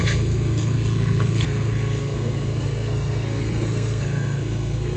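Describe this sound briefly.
Steady low hum of an idling vehicle engine.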